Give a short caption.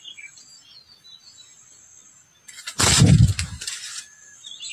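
Small songbirds at a nest chirping and twittering in short high notes, ending in a rapid run of high chirps like nestlings begging.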